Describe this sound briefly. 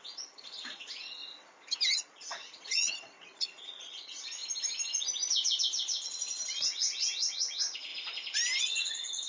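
Captive Eurasian siskins chirping and twittering.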